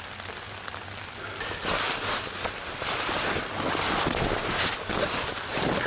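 Fabric of a jacket rustling close by as it is pulled off, with a sharp click about four seconds in and another loud rustle a moment later, over steady light rain on a tarp.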